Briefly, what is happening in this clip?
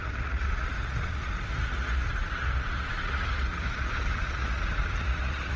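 Drift trike wheels rolling and sliding down asphalt at speed, a steady rough hiss with no let-up, with wind buffeting the camera microphone as a heavy low rumble.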